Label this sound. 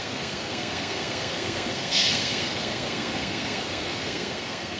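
waterfall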